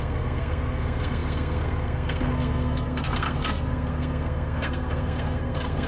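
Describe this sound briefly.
Metal tow chains clinking and rattling in short bursts, several times, as they are handled and hooked, over the steady low hum of an idling truck engine.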